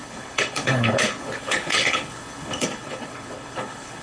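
Lockwood lock cylinder handled in a metal bench vise: a few short metal clicks and clunks, the sharpest about two seconds in.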